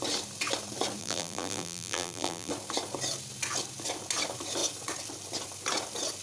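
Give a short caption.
Boiled chickpeas being stirred and scraped around a hot kadhai in oil and masala, in quick, repeated strokes, with a frying sizzle underneath.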